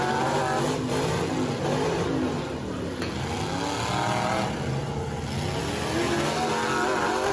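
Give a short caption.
Several demolition derby pickup trucks' engines revving hard, rising and falling in pitch over and over, with a few sharp bangs.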